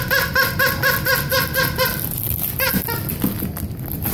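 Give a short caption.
Squeaker inside a plush pink pig toy squeaking over and over while a dog chews it.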